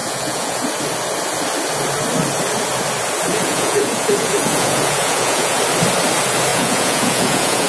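Rushing white water of the Narmada River at the Dhuandhar Falls: a steady, dense rush of falling and churning water, slowly getting louder.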